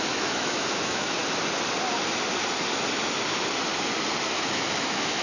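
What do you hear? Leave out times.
Dudhsagar Falls in monsoon flood: a steady, loud rush of heavy water pouring and crashing over the rock face.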